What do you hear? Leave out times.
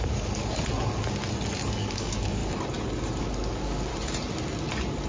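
Roasted leg of lamb sizzling faintly on a grill rack: an even hiss with a few soft pops, over a low steady hum.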